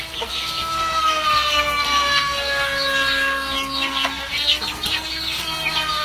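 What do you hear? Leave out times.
Flock of young chickens calling without pause while they feed: many short, high, falling peeps overlap with clucks. A steady droning tone that slowly shifts in pitch runs underneath.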